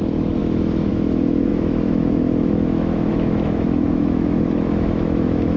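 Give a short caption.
Yamaha WR250R's single-cylinder four-stroke engine running steadily under way.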